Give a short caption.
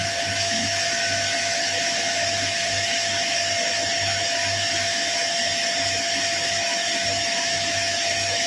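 Chicken and bell peppers simmering in sauce in a frying pan: a steady bubbling hiss with a constant hum underneath.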